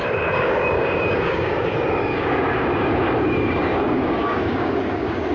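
Steady drone of an aircraft in flight, a dense rushing engine sound with a faint high whine that fades out about three and a half seconds in. It comes in abruptly.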